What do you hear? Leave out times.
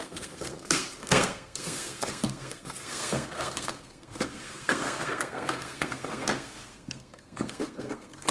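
A shipping box being opened by hand: cardboard and packing rustling and scraping, broken by several sharp knocks.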